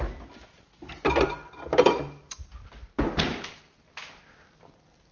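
Kitchen cupboards and dishes being handled out of view in a few short separate bursts while a glass of water is fetched.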